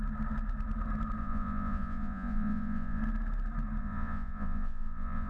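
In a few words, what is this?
motorcycle engine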